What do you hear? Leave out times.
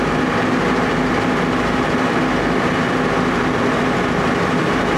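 Tour boat's engine running steadily under way, heard from the back of the boat: a loud constant drone with a steady low hum, over a continuous rushing noise.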